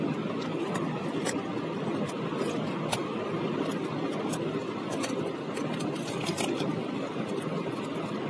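Thin clear plastic wrap crinkling and crackling as it is peeled off a new power bank by hand, in scattered sharp crackles over a steady background hiss.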